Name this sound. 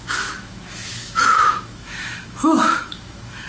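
breathing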